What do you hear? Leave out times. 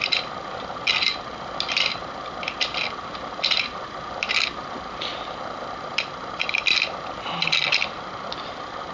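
Tubing cutter being spun around a steel Mossberg Maverick 88 12-gauge shotgun barrel.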